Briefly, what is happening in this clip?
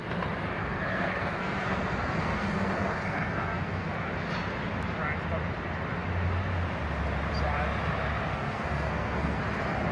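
Busy city street: a steady wash of traffic noise with low engine rumble and indistinct voices of passers-by.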